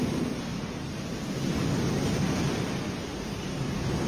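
Swimming pool water sloshing in waves and splashing over the pool's edge, set in motion by an earthquake: a steady rushing noise.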